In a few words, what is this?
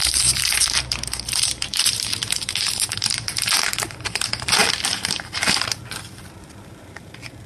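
card pack wrapper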